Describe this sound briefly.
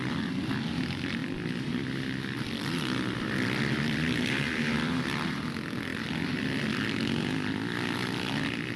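Several MX1 motocross bikes racing through a dirt corner, their engines revving up and down as the riders throttle through the turn and accelerate away.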